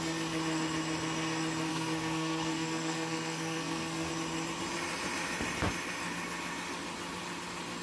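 Countertop blender with a stainless steel base running steadily, liquefying a barbecue sauce mixture of ketchup, mustard, garlic, onion and orange juice. A single sharp knock about five and a half seconds in, and the motor cuts off near the end.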